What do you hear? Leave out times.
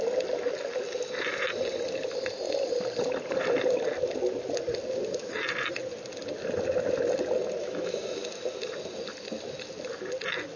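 Scuba diver breathing through a regulator underwater.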